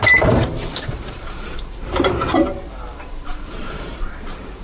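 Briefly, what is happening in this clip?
Microwave oven finishing its cycle.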